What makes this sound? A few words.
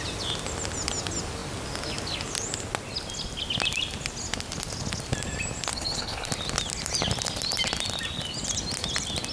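wood fire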